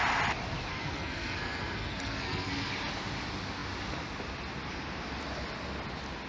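Loud rushing noise of a passing train, cut off abruptly about half a second in, then a steady low rumble of wind on the microphone and distant road traffic by the railway line.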